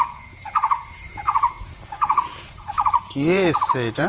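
A bird calling over and over: short, quick calls repeating about once every three-quarters of a second. Near the end a louder cry rises and falls in pitch.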